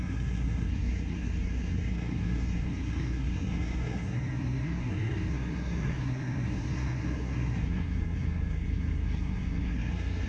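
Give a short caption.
Quad (ATV) engine running while the machine is ridden across a field, steady and loud.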